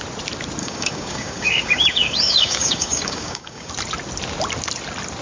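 Small waves lapping against a lakeshore, with a songbird calling a short run of high notes that rise and fall quickly, about one and a half seconds in.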